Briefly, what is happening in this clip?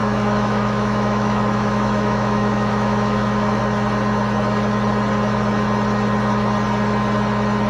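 A steady hum made of several fixed tones over a faint hiss, with no other sound standing out.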